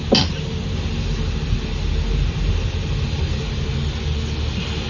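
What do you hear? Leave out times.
Cutlery clinking sharply against a ceramic plate and food containers as rice is served, four short strikes, the first the loudest, over a steady low room hum.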